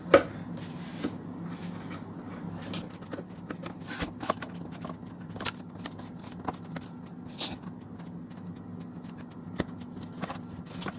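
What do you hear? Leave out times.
Scattered clicks and knocks of hands handling and prying apart the panels of a Creative SBS 370 subwoofer cabinet.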